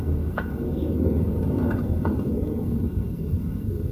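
Steady low rumble with a few faint light taps and clicks as a spin-on oil filter is handled and lined up against its threaded housing.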